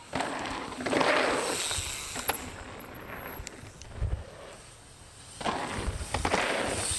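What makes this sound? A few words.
mountain bike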